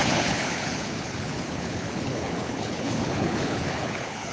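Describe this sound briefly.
Ocean surf breaking on a sandy beach.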